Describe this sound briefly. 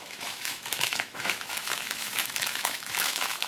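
Plastic packaging being handled and unwrapped around a false-eyelash case: irregular small crackles throughout.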